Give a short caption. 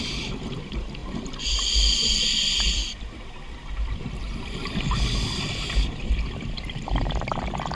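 Scuba diver's regulator breathing heard underwater.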